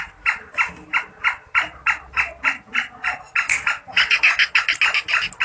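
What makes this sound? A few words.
black francolin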